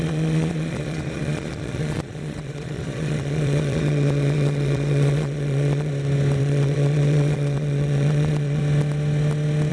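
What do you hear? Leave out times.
Kawasaki Ninja ZX6R's inline-four engine running under way at cruising speed, its pitch creeping up slowly and changing step a few times as the throttle and gears change.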